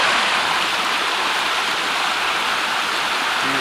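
Small mountain creek running steadily over rocks and riffles.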